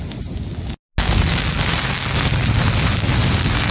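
Close-up crackling of fire burning through dry leaf litter and pine needles. It is softer at first, cuts out completely for a moment about a second in, then comes back louder and denser.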